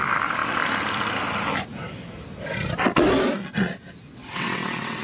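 Tiger roaring in three bursts, a long one, then the loudest about three seconds in, then a shorter one near the end.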